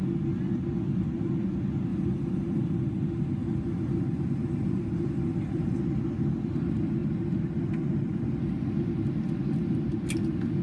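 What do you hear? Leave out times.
Steady low rumble of jet engine and airflow noise heard inside an airliner cabin as the plane climbs after takeoff.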